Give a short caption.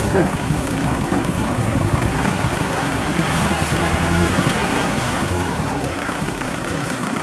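Kubota tractor's diesel engine running under load while pulling a rotary tiller through paddy mud.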